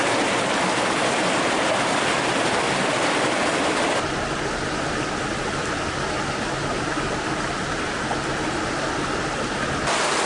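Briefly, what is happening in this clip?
Steady rush of a running stream.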